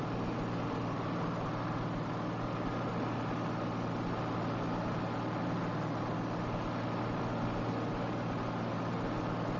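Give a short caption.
Light high-wing aircraft's engine and propeller running steadily at cruise, heard from inside the cabin.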